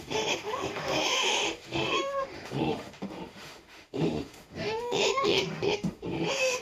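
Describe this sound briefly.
Pet pigs grunting and squealing in short, repeated calls that come on and off.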